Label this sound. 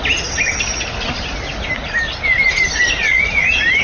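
bird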